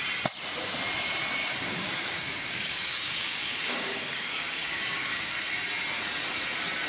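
Steady hissing noise of running machinery, with one sharp click about half a second in.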